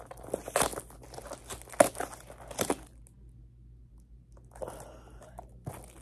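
Packaging being crinkled and torn open by hand, in irregular bursts with a few sharp crackles. It pauses for about a second and a half past the middle, then the rustling starts again near the end.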